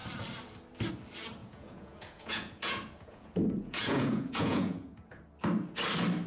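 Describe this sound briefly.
Cordless drill-driver driving screws into timber stair boards. It runs in several short bursts.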